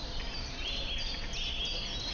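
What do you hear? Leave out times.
Small birds chirping and calling in the open air.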